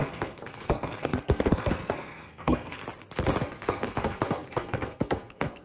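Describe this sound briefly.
Fireworks going off: a fountain firework hissing and spraying sparks amid a dense, irregular run of rapid pops, bangs and crackles from firecrackers and aerial shells.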